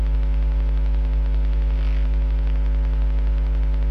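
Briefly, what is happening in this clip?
Steady electrical mains hum with a ladder of overtones and a faint hiss, picked up on a CCTV camera's audio line. A few faint, short, high chirps come now and then.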